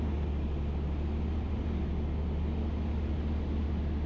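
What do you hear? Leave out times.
Van's RV-12 light-sport airplane's Rotax 912 flat-four engine and propeller droning steadily, heard inside the cockpit during a landing approach.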